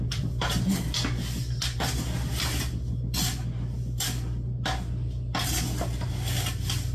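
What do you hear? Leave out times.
Spoon scraping and clinking against the inside of a large aluminum stockpot as dry spices and powdered drink mix are stirred, in short irregular strokes over a steady low hum.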